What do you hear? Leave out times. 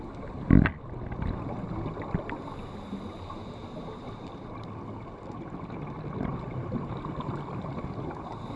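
Scuba regulator breathing heard underwater.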